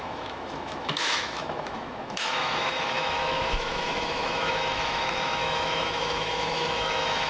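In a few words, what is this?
toy motor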